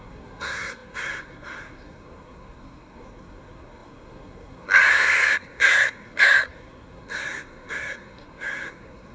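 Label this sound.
crow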